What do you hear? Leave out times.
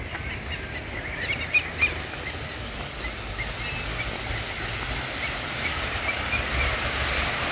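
Outdoor ambience: small birds chirping and twittering over a steady low rumble.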